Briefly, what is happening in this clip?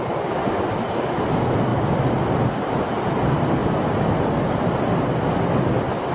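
Fast-flowing stream water rushing steadily over rocks: a loud, even rush with no breaks.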